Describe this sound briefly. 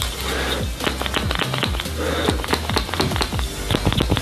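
Small plastic foundation pump bottle being worked hard by hand to get its pump to open or dispense.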